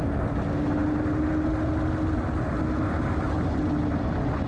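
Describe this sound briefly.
KTM RC 390's single-cylinder engine at track speed, heard close up from the bike itself. The note falls and climbs again several times as the bike brakes into corners and accelerates out of them, with long stretches held high in between.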